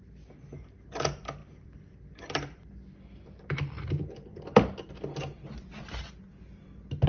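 A series of sharp clicks and knocks, loudest near the end: a magazine-well vise block is handled and set in a bench vise, and a rifle's lower receiver is seated onto it.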